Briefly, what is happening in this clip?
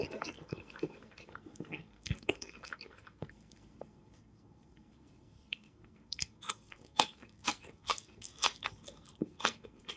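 A person eating noodles and food.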